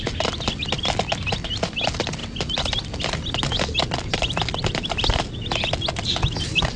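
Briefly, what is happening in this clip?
A flock of young chicks peeping continuously, many short falling chirps overlapping, mixed with rapid sharp taps of beaks pecking feed from a plastic dish.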